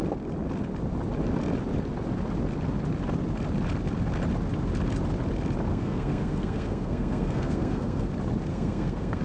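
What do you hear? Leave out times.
Car driving along a loose gravel road: steady engine and tyre-on-gravel noise mixed with wind on the microphone.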